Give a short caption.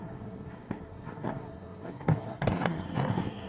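Fireworks display: a rapid, irregular string of sharp bangs and cracks from aerial shells bursting.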